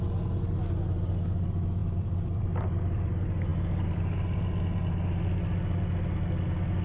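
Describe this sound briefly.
Fishing boat's engine running with a steady low drone.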